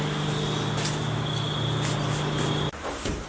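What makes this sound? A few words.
machine hum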